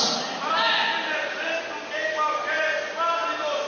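A man's loud voice echoing away in a large hall, then faint voices speaking with a rising and falling pitch, quieter than the preaching.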